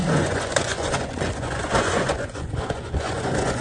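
Latex modelling balloons rubbing against each other and against hands as a twisted balloon figure is handled and adjusted: a steady rustle scattered with small clicks.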